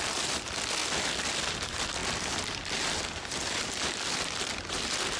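Plastic bag crinkling and rustling in irregular scrunches as it is handled and rummaged through.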